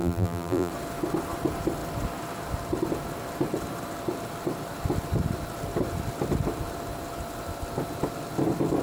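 Distant aerial fireworks: a steady run of muffled low booms and pops at irregular intervals, with a louder cluster near the end.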